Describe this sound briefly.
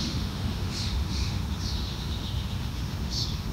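Small birds chirping: many short, high chirps, some in quick runs, over a low steady outdoor rumble.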